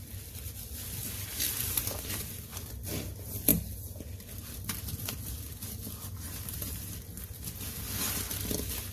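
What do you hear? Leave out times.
A sponge squeezed and kneaded by rubber-gloved hands through a thick, foamy cleaning paste of Comet powder, Ariel detergent and Fabuloso: irregular wet squelches and crackles, with a few sharper clicks.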